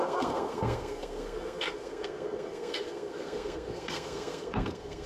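A power inverter being unpacked: its plastic bag rustling and foam packing blocks and cardboard being handled, with scattered knocks and clicks. The sharpest knock comes a little after four and a half seconds in.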